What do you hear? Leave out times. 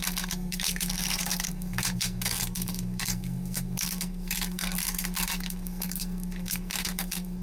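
Plastic lip gloss tubes clicking and clattering against each other and the wooden tray as they are picked up and set down, in irregular clicks throughout. A steady low hum runs underneath.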